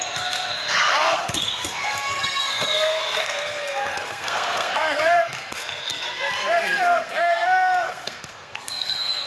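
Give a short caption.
Indoor volleyball rally: players and spectators shouting and calling over one another, with the ball's sharp hits and bounces on the court.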